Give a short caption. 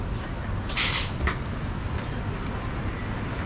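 Steady street-traffic rumble with three short, sharp hisses.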